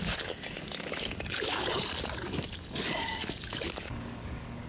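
Water splashing and trickling as a small redfish is let go into shallow water, with crackling handling noise.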